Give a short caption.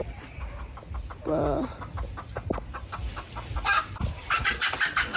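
Chickens perched up in a tree, clucking.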